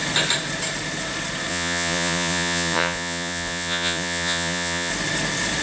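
Metal-spinning lathe running with a steady hiss while a hand-held spinning tool works the turning silver, with a few short sharp clicks of the tool against the metal.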